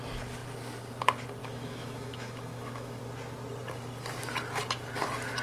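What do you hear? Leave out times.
Small plastic clicks and scrapes as a thin tool pries at the seams of a plastic TV-box case.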